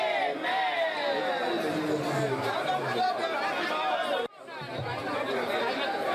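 A woman talking into a microphone over a crowd's chatter. The sound drops out briefly about four and a half seconds in.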